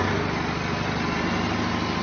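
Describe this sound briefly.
Caterpillar 3408B V8 diesel engine running on a test stand after new rod and main bearings and a new oil pump.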